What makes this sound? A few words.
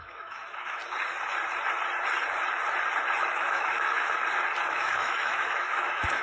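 applause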